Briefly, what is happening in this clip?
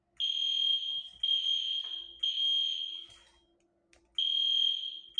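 Smoke alarm sounding the temporal-three evacuation signal.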